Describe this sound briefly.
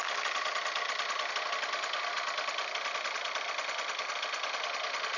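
2000 Yamaha Vino scooter's small two-stroke single-cylinder engine idling steadily.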